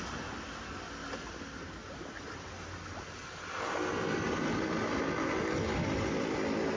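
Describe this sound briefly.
An engine drone over a wash of wind or water noise. It eases off.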